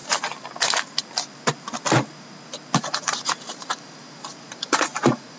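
Shrink-wrapped cardboard boxes of hockey cards being turned over and handled: irregular plastic crinkles, clicks and taps, the loudest about one and a half seconds in, with a quick cluster near the end.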